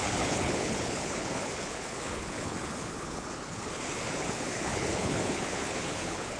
Soundscapes > Nature
250815 160340 PH Strong waves at Lagoon beach binaural
Strong waves at Lagoon beach (binaural, please use headset for 3D effects). I made this binaural recording during a windy and wavy day, on a nice small beach located near a place called the Lagoon by the inhabitants of Tingloy island, in Batangas province, Philippines. Hopefully, I found a nice place sheltered from the wind, ideal to record theses strong splashy waves ! Recorded in August 2025 with a Zoom H5studio and Ohrwurm 3D binaural microphones. Fade in/out and high pass filter at 60Hz -6dB/oct applied in Audacity. (If you want to use this sound as a mono audio file, you may have to delete one channel to avoid phase issues).
splashing, ocean, seaside, binaural, tingloy, splash, coast, surfing, ambience, sea, water, shore, soundscape, beach, big, atmosphere, field-recording, Philippines, crashing, surf, waves, strong, island